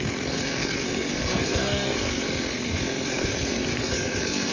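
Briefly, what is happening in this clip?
Two-stroke chainsaw idling with a couple of brief throttle blips.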